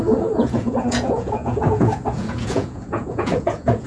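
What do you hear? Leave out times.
Chickens clucking, with many short calls following one another and some scattered clicks.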